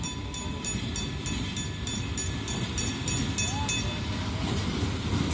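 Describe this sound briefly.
Diesel-electric locomotive of Pakistan Railways running as it draws in along the platform, its low engine rumble growing steadily louder as it comes close and passes.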